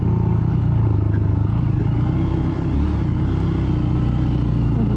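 Honda Grom's small single-cylinder four-stroke engine running at low speed on a rough dirt road, its note wavering slightly over a steady low rumble.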